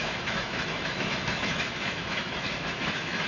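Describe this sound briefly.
Passenger train hauled by a ChS4 electric locomotive rolling through a station as it arrives. A steady clatter of wheels over the rail joints comes as a constant run of clicks.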